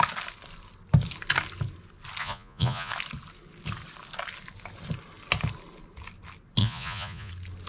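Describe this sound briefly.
Hands squishing and rubbing a thick, wet spice marinade into bone-in goat pieces in a ceramic bowl, with irregular squelches and a few sharper knocks.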